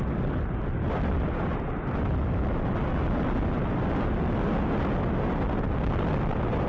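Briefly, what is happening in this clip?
Strong wind buffeting the microphone: a loud, steady rumble.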